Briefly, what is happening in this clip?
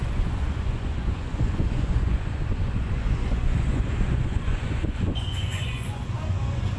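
Steady rumble of road traffic heard from a scooter riding among other scooters and cars, with engine and tyre noise in a continuous low hum.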